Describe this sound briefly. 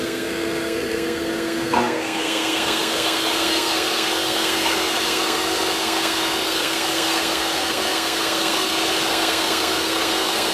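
A shop vacuum hooked to a jobsite table saw's dust port and the saw running with no wood being cut: a steady drone with one held tone.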